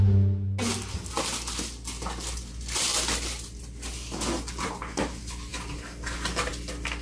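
A Labrador retriever tearing and chewing a sheet of paper on the floor: irregular rips and paper rustles, the loudest rip about three seconds in.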